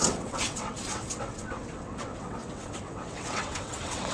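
Weimaraner panting fast, about three breaths a second, winded from chasing a ball.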